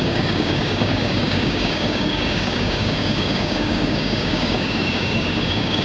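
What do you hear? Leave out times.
Loud, steady rolling noise of a moving freight train heard from aboard a car.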